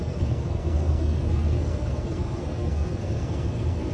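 Jet airliner engines running with a steady low rumble and a faint constant hum.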